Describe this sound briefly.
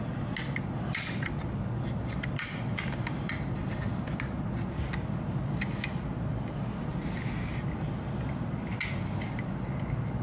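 Injection-moulded plastic fuselage halves of a 1/48 Fujimi Mirage III C kit being handled and pressed together by hand, giving scattered sharp plastic clicks and taps.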